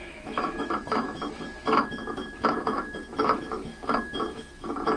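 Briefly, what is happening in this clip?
Potter's banding wheel being turned by hand.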